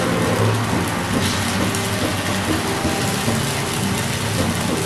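Steady hiss over a low hum as vegetable-and-flour batter cooks in a hot, oiled frying pan on a gas burner while a steel ladle spreads it.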